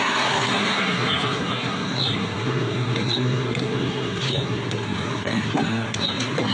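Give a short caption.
Parking-lot noise.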